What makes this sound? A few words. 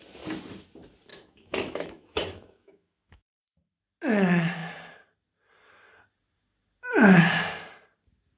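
weightlifting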